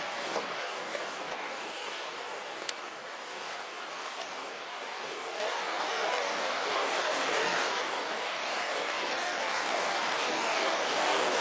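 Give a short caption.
Sea surf breaking and washing over rocks.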